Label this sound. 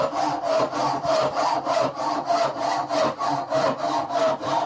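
hacksaw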